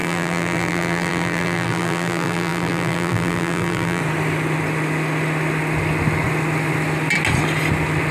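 Gulab jamun balls deep-frying in hot refined oil in a steel pan: a steady sizzle and bubbling of the oil, with a low steady hum beneath it. Two sharp clicks come about seven seconds in.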